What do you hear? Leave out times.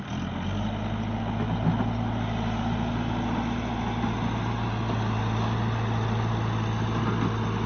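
JCB backhoe loader's diesel engine running steadily at working speed.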